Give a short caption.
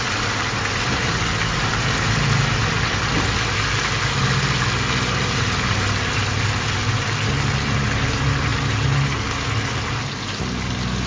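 Spiced yogurt masala sizzling and bubbling steadily in a non-stick frying pan on a gas burner, with fried moong dal fritters (mangochiyan) sitting in it. A low hum runs underneath.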